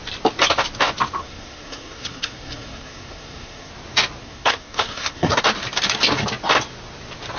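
Small screws and parts being handled on a workbench: scattered light clicks and taps in two clusters, one near the start and a longer run in the second half.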